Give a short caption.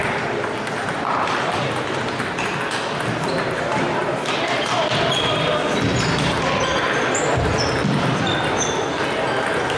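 Table tennis balls clicking off bats and tables at several tables at once, the hits overlapping irregularly, with voices of players and onlookers echoing in a large sports hall.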